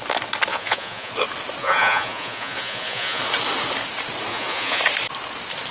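Turkey cutlets sizzling on a small wood-fired folding grill, with sharp crackles and clicks from the fire and tongs. The sizzling hiss gets louder about three seconds in.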